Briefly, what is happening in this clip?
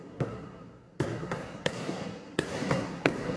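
Boxing gloves punching focus mitts: sharp smacks in quick clusters of several at a time, with pauses between. The smacks ring in a large hard-walled room.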